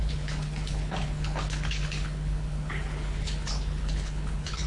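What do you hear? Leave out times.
Typing on a laptop keyboard: irregular clusters of keystroke clicks over a steady low hum.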